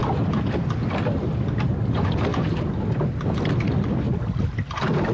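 Choppy water splashing and slapping against the hull of a small wooden sailing skiff, with wind buffeting the microphone; a louder slap comes about five seconds in.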